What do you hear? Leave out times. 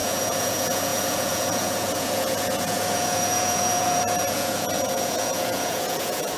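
Vacuum cleaner running steadily.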